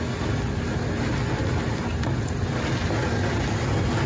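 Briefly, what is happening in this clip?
Steady hum and rushing air at a clothes dryer's exterior wall vent.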